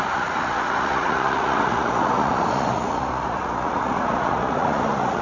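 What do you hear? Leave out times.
Car on the move: steady engine and road noise that swells and eases a few times.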